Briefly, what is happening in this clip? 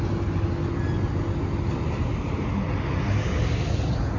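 Low, steady engine rumble from a pier-installation work barge as it motors slowly away from shore.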